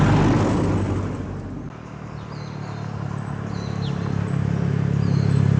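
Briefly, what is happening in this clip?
A road vehicle passes.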